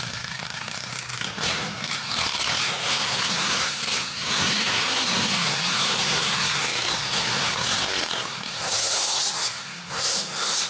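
Enduro motorcycle engines revving hard on a steep muddy climb, their pitch rising and falling again and again with the throttle. A louder burst of engine noise and hiss comes about nine and a half seconds in.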